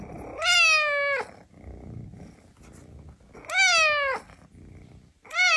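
A kitten meowing three times, each meow rising briefly and then falling in pitch, with a faint low rumble between the meows.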